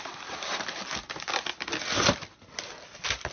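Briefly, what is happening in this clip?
Plastic wrapping and packing tape crinkling and tearing as a taped cardboard parcel is pulled open.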